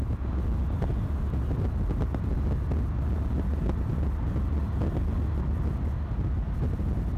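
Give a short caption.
Loud, steady low rumble of road and wind noise from a moving vehicle, with wind buffeting the microphone.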